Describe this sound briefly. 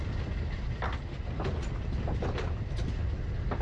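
Steady low rumble of a fishing boat at sea.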